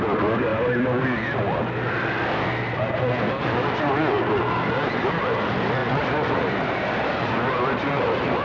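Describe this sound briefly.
CB radio receiving a weak long-distance transmission on channel 6: steady static and hiss, with a faint, garbled voice buried in the noise.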